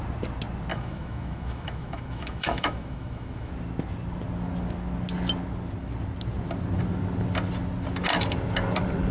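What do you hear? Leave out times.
Scattered light metallic clicks and clinks of hand tools, a socket ratchet and vise-grip locking pliers, as a fitting on the A/C condenser's refrigerant line is loosened and parts are set down.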